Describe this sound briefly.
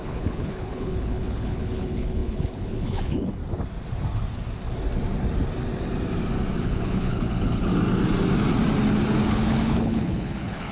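Street traffic with a truck passing close by.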